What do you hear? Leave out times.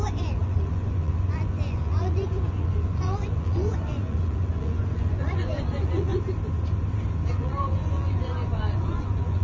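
Boat engine running with a steady low drone as the boat cruises.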